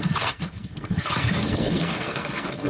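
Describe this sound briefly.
Scattered light knocks and clinks of kitchenware.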